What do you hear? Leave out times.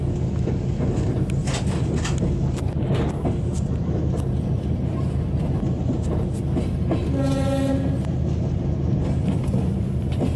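Steady rumble of a train running on rails, heard from aboard, with occasional wheel clicks.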